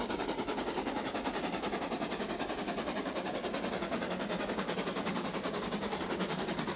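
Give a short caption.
Steam locomotive working hard as it hauls a passenger train, its exhaust beating in a rapid, steady stream of chuffs. It grows a little louder as it approaches.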